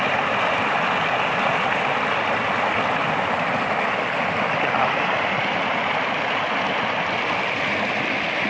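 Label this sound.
stream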